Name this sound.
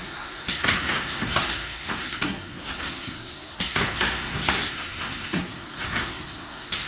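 capsule filling machine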